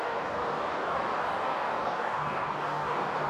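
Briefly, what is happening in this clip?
Steady motor-vehicle noise.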